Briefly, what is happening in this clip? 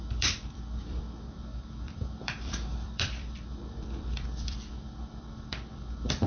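Diamond painting drill pen tapping resin drills onto the sticky canvas: short, sharp clicks at an irregular pace, about ten of them.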